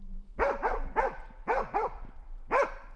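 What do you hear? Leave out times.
Norwegian Elkhound bay-barking at wild boar.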